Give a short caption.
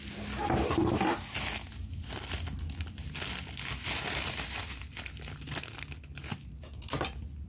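Clear plastic packaging bag crinkling and rustling as it is handled, while a hand-held coping saw is slid into it.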